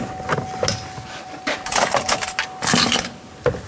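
Irregular plastic clicks and taps as a power-window switch panel is handled and set into a truck's door-panel armrest.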